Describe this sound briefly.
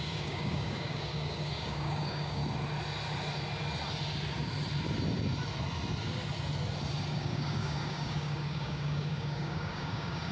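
Twin-engine jet airliner taxiing past close by, its engines running steadily at low power: a continuous rumble with a high whine over it.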